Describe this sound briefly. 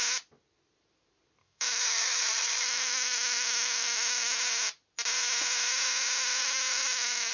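Homemade Tesla coil driven by a ZVS driver and flyback from 12 volts, its high-voltage sparks buzzing loudly with a hiss.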